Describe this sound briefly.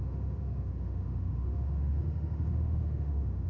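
Cummins ISL9 inline-six diesel engine of a 2011 NABI 40-SFW transit bus running underway, heard from inside at the rear as a steady low rumble.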